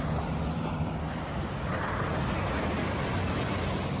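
Steady wash of surf on the beach mixed with wind buffeting the microphone, swelling a little about two seconds in.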